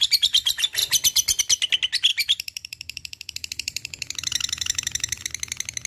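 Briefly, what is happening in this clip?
Lovebird giving its 'ngekek': long, very rapid high-pitched chattering trills in several extended bouts.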